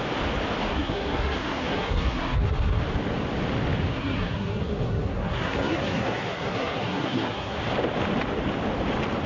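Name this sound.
ocean waves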